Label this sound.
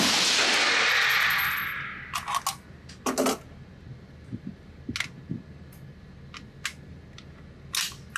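rifle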